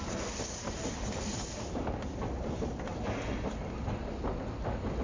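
Steam hissing out beside a moving steam train's carriage, cutting off about one and a half seconds in, over the steady rumble of the running train and the knocking of its wheels on the rails.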